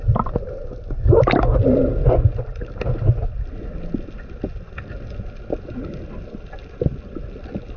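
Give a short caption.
Underwater sound through a submerged camera: a muffled, constant low rumble of moving water with scattered small clicks.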